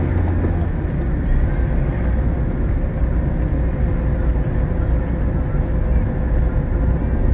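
Steady engine and tyre noise heard from inside a car driving along a snow-packed street, with a faint steady hum.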